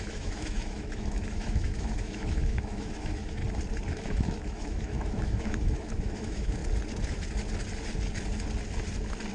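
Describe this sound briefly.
Mountain bike rolling fast over a dirt trail covered in dry leaves, with wind rushing on the microphone and the bike clattering and clicking over bumps.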